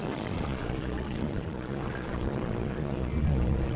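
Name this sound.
wind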